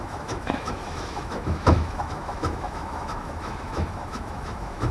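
Light clicks and knocks from hands working on the fittings of a combi boiler's brass diverter valve while a nut and washer are refitted, five or so scattered over a few seconds with the loudest about two seconds in, over a steady low background hiss.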